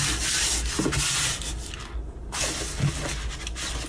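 Hands rubbing and sliding over a rolled-up diamond painting canvas, smoothing it flat on a desk. Two strong swishing strokes come in the first second and a half, then quieter handling with a few light taps.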